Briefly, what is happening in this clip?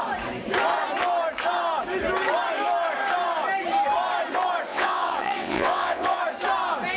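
Concert crowd cheering and shouting, many voices at once.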